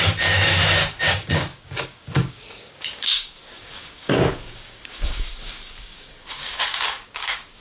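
Cordless drill-driver running briefly near the start, driving a screw into the wooden panel, followed by scattered knocks and clatter of the drill and hardware being handled and set down on the wooden box top, with one loud thump about midway.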